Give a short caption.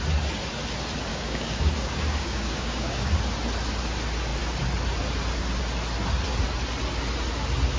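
Heavy rain falling steadily on clay roof tiles, a dense, even hiss.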